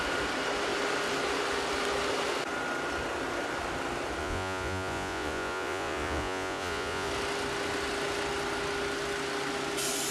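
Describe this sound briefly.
Fire appliance's engine and pump running steadily, a continuous drone with a held hum.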